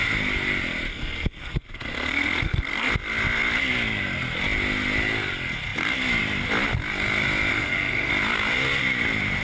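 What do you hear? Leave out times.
Motocross bike engine heard close up from a handlebar-mounted camera, revving up and falling back over and over as the bike is ridden around a dirt track.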